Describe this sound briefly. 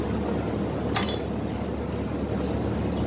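A wrench working the stiff, mud-caked clamp bolts of a truck air-brake chamber held in a vise.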